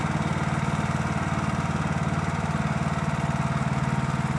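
Merry Tiller's small gasoline engine running steadily under load as the tiller works through garden soil, with a fast even firing pulse.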